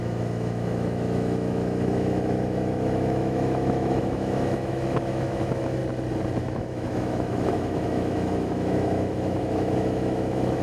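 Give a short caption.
BMW R 1200 GS flat-twin boxer engine running at road speed, with wind noise over the bike-mounted microphone.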